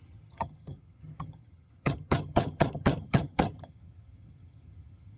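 An opened tin can of baked beans knocked against a stainless steel bowl to shake the beans out: a few scattered knocks, then a quick run of about seven knocks, around four a second.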